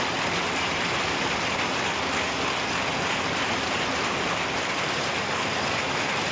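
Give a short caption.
Textile factory machinery running: power looms and yarn winding machines making a steady, rapid mechanical clatter.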